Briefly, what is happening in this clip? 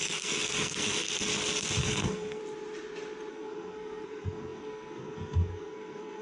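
Electric arc welding on steel held in a vise.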